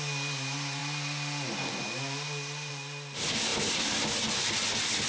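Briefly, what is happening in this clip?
Electric orbital sander running steadily on wood, a level motor hum.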